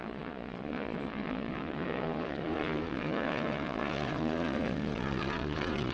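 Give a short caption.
Bristol Mercury nine-cylinder radial engine of a vintage propeller aircraft flying past. The sound grows louder.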